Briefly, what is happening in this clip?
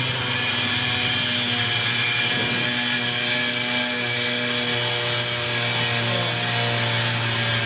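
Metal scraper rasping against a diamond-plate steel door, stripping off old red paint.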